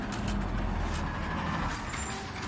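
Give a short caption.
Garbage truck diesel engine revving hard while the automated side-arm loader works.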